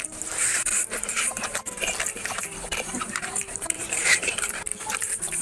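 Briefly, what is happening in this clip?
Close-miked eating: fingers squishing rice and curry together, with wet chewing and smacking of the mouthful. It comes as a run of short, irregular clicks and crackles.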